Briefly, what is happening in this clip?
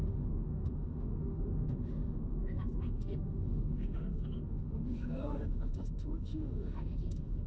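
Steady low rumble of a car driving, heard from inside the cabin: engine and tyre noise on the road.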